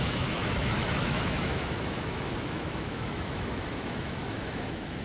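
Chenab floodwater rushing through the gates of the Head Marala barrage: a loud, steady noise of fast-flowing water.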